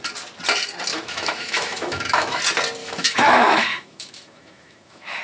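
Knocks and clinks as a man rummages head-first inside a washing machine drum, then a loud cry from him about three and a half seconds in as he pulls himself out.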